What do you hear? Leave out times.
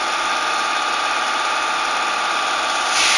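Semi-automatic wire strip-and-crimp machine running with a steady mechanical hum.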